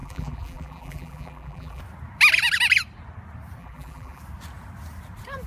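A short burst of about four quick, high-pitched squeaks, each rising and falling in pitch, about two seconds in, over a steady low outdoor rumble.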